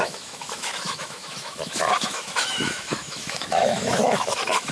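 Two Belgian Shepherd Tervuerens play-fighting, panting and making short rough vocal noises. The noises come in irregular bursts, loudest about one and a half seconds in and again around three and a half seconds in.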